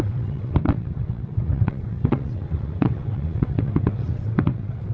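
Aerial firework shells bursting in a quick, irregular string of sharp bangs, about three a second, over a low steady rumble.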